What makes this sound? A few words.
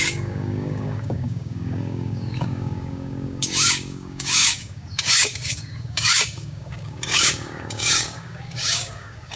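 footsteps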